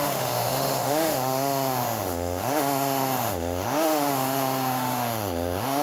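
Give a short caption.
Echo CS-4510 two-stroke chainsaw at full throttle, cutting through a log. Its pitch keeps dipping and recovering as the chain bites into the wood.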